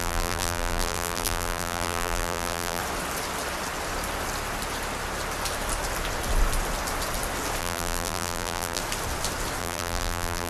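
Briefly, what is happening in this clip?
Steady rain falling and pattering on a surface, a dense crackle of drops.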